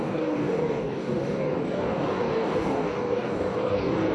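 Dirt late model stock cars racing, their V8 engines running in a steady drone with a slightly wavering engine pitch.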